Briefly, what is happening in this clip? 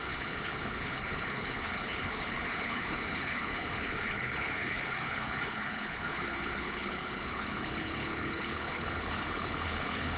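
Motorcycle engine running steadily while riding in city traffic, mixed with constant road and wind noise.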